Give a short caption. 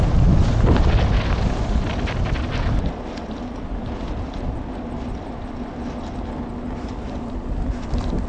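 Wind buffeting an action camera's microphone while cycling, with road rumble from the bike.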